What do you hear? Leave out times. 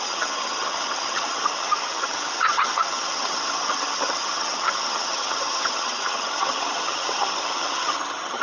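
Hens clucking now and then over a steady hiss.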